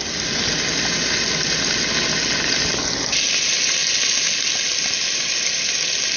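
Pompano fillets frying in hot olive oil in a pan: a steady sizzle that shifts suddenly to a brighter, hissier sizzle about three seconds in.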